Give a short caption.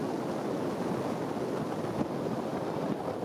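Long-tail boat under way: its engine runs steadily, mixed with water rushing past the hull and wind buffeting the microphone.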